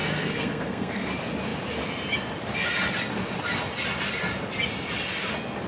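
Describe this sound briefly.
Freight cars of a long train rolling past on the rails: a steady rumble of wheels on track with clatter and many short high-pitched wheel squeals.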